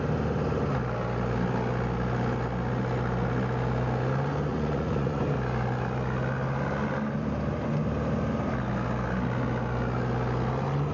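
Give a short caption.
Compact 4WD tractor's diesel engine running hard.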